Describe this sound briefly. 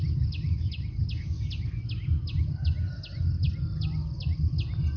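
Rural field ambience.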